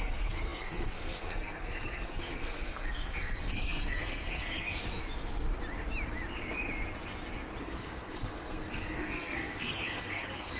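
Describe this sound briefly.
Birds chirping and calling.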